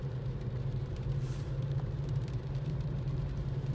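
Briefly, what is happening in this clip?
Steady low rumble of a car driving, heard from inside the cabin.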